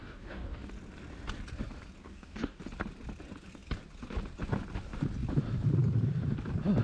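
Mountain bike riding over a rough dirt trail: tyre rumble with the bike clattering and knocking over bumps, growing louder for the last two seconds or so.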